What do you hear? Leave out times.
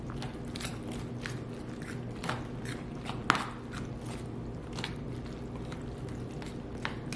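A metal spoon stirring cooked elbow macaroni coated in an egg-and-milk mixture in a disposable aluminium foil pan: wet squishing with irregular scrapes and clicks of the spoon against the foil.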